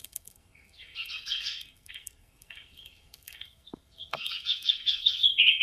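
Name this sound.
songbird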